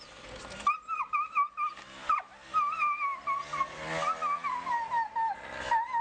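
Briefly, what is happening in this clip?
A small, injured terrier-type dog with a broken lower jaw crying out in pain and fear while he is caught in a blanket and carried off. The cries are high, wavering yelps and screams in a long, nearly unbroken run that slowly drops in pitch.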